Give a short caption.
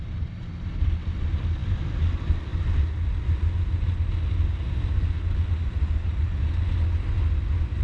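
Ducati Multistrada motorcycle engine running steadily while riding.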